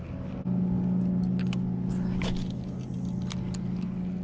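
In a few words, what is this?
boat motor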